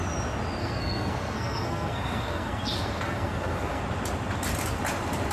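Rear-loader garbage compactor truck's diesel engine idling with a steady low rumble. Short falling whistles repeat through the first half, and a few sharp clicks come near the end.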